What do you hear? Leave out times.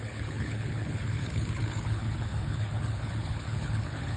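Allis-Chalmers WD45 tractor engine running steadily while pulling a #7 sickle-bar mower through hay.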